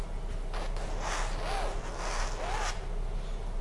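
Room noise: rustling and shuffling over a steady low hum.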